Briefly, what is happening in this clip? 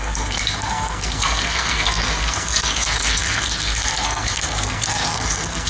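Fish cakes deep-frying in hot oil in a stainless steel pan: a steady sizzle with many small crackles and pops.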